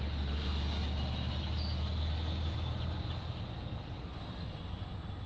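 A road vehicle passing: a low engine drone and road noise swell to a peak about one and a half seconds in, then fade away.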